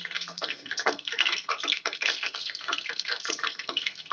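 Raw peanuts frying in hot oil in a small steel tempering pan: a dense, irregular sizzle full of fine crackles.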